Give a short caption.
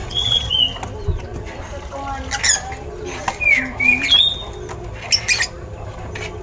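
Caged Oriental magpie-robin calling.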